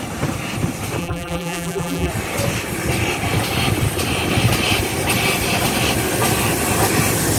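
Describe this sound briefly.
Steam-hauled passenger train rolling past at low speed, the coach wheels running over the rails with steam hissing.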